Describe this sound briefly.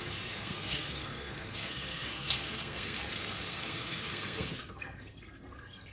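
Bathroom sink tap running while face wash is rinsed off, with a few louder splashes as water is scooped up.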